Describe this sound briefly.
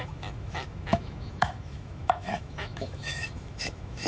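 Cleaver chopping through a whole pangasius (basa) fish on a wooden board: irregular sharp chops, sometimes several in quick succession, with quieter pauses between.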